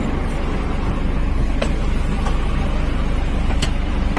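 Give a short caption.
Isuzu tractor truck's diesel engine idling steadily.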